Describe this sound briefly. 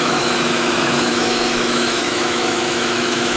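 Drill press and shop vacuum running together, a steady hum over an even rushing noise.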